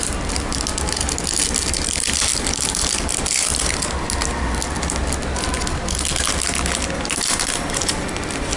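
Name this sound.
foil wrapper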